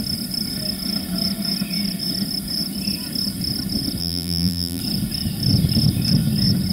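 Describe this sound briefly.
Crickets chirping in a steady, rapidly pulsing high trill.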